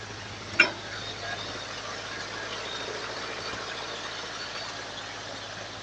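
Forestry skidder's engine idling steadily, with one sharp knock about half a second in and a few faint ticks.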